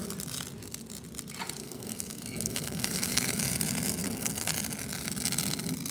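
Yard-waste and wood fire crackling with sharp snaps over a steady low rumble, the hiss growing louder about two and a half seconds in.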